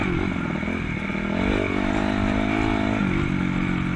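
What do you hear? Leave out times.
Honda CRF250 dirt bike's single-cylinder four-stroke engine riding a trail, its revs rising and falling over and over with the throttle, with scattered knocks and clatter.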